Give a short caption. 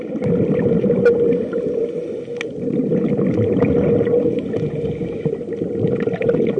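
Scuba diver's regulator breathing heard underwater.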